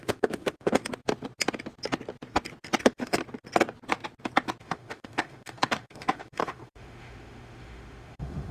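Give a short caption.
Glass spice jars with metal screw lids being handled.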